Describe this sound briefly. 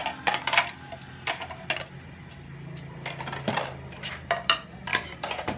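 Stacked plates clattering and clinking as they are handled, a rapid irregular run of sharp knocks, over a steady low hum.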